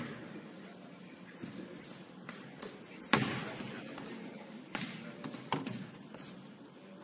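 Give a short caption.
Basketball bouncing on a hardwood gym floor: a handful of irregularly spaced bounces, each echoing in the hall.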